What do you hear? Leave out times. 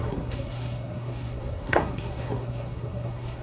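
Irregular sharp knocks and clacks of bread-making tools and utensils at a balloon bread stall, about a dozen spread out.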